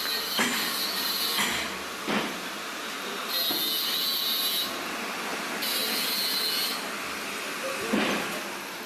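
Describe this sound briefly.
Construction tool work.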